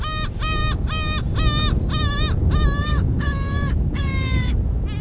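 A gull calling in a rapid series of about ten loud, nasal calls, about two a second, the last few drawn out and dropping in pitch, over a low rumble.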